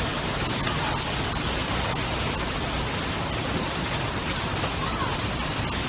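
Tropical storm wind and heavy rain: a loud, steady rushing noise of wind-driven rain pouring down.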